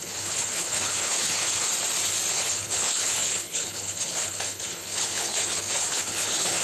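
Clear plastic bag crinkling and rustling in irregular bursts as a fan's motor housing is worked out of it.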